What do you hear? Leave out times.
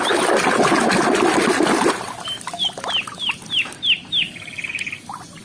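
Hands swishing and splashing toy vehicles in a plastic tub of muddy water, in two spells. Between them a small bird chirps runs of quick, repeated falling notes.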